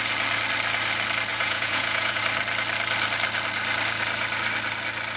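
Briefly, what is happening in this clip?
Small brass live-steam toy engine with a horizontal boiler and a single oscillating cylinder running steadily: a constant high hiss of steam with a fast, even mechanical chatter.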